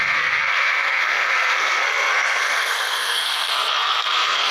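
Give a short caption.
Electric angle grinder with an abrasive disc grinding the edge of a forged steel billhook blade. It gives a steady high-pitched whine and rasp as it throws sparks, and the pitch shifts slightly as it goes.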